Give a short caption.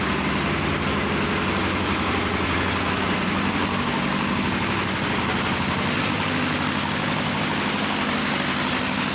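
Vintage John Deere two-cylinder tractor engine working hard under load as it pulls a sled, its exhaust a rapid, steady popping.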